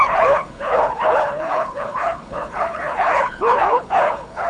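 A team of harnessed sled huskies yipping, yelping and whining in a dense overlapping chorus, several calls a second. The dogs are keyed up and eager to run.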